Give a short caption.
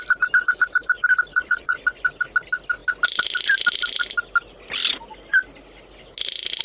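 Ruddy-breasted crake calling.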